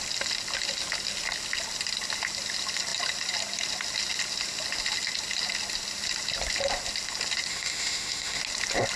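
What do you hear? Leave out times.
Underwater crackle of snapping shrimp on a shallow reef: a dense scatter of sharp clicks and snaps over a soft hiss, with a faint steady low hum underneath.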